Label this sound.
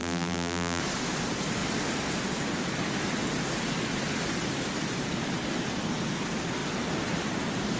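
wind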